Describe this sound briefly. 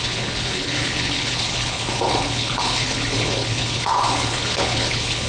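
Marinated boneless chicken pieces deep-frying in hot oil in a wok, a steady sizzle. A metal ladle stirring them knocks against the wok a few times.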